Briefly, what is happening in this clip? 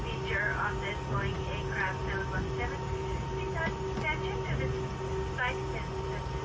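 Steady cabin hum of a Boeing 717-200 parked at the gate, a low drone with two constant whining tones, under indistinct murmuring voices of people in the cabin.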